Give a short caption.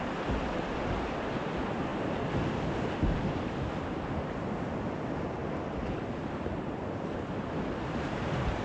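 Rushing whitewater of a river rapid.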